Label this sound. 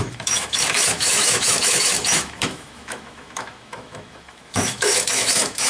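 cordless drill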